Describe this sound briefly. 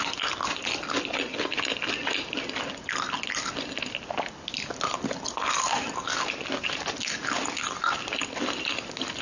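Close-up eating sounds: a person biting and chewing a breaded fried mozzarella stick and cheesy pan pizza, with crunching and many irregular crisp mouth clicks.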